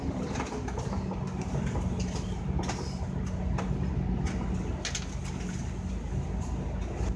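Scania K310UD double-decker bus heard from inside the cabin: its five-cylinder diesel engine running with a steady low drone, with scattered short clicks and rattles from the bodywork and fittings.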